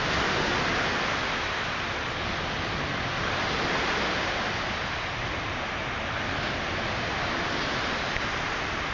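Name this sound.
waves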